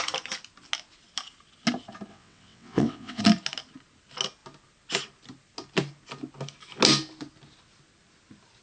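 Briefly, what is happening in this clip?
Hard plastic food storage container and lid being handled: an irregular series of taps, clicks and short scrapes of plastic on plastic, as the lid is fitted and its latches are snapped shut.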